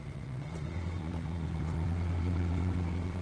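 An engine running steadily at a low, even hum, getting a little louder about a second in.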